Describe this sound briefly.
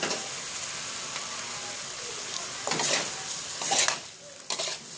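Metal spatula scraping and knocking against a wok while stir-frying vegetables and fish, over a steady sizzle of hot oil.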